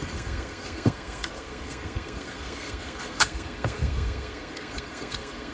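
Handling sounds: a few scattered light knocks and clicks as a wooden presentation case is opened and a small pistol and a screwdriver are set into its felt-lined tray, over a low rumble.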